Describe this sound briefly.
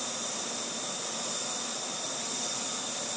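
GCC Spirit GX CO2 laser engraver running while it engraves line work into a wood plate: a steady hiss with a constant high whine, unbroken throughout.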